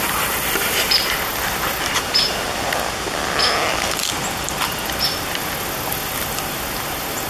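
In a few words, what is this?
boots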